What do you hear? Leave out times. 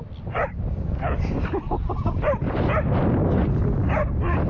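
Australian kelpie giving many short, high yips and whines, excited while being told to take something gently, with wind on the microphone underneath.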